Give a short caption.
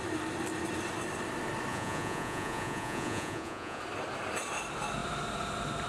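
A metal-forming press in an oil filter workshop running with a steady hum and a few sharp metal knocks as steel filter housings are pressed.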